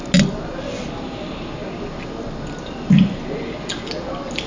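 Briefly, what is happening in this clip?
Close-miked eating sounds: chewing and the small clicks and squishes of shellfish being peeled by hand.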